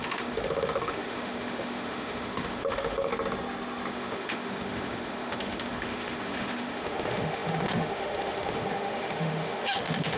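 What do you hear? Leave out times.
Scattered light clicks and scratchy taps over a steady hum.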